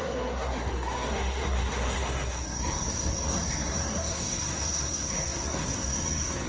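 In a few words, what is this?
train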